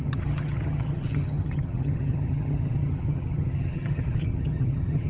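Fishing boat's engine running steadily, a low rumble, mixed with wind on the microphone. A few light ticks sound over it.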